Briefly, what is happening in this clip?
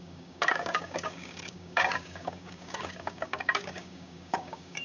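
Kindling being chopped by hand.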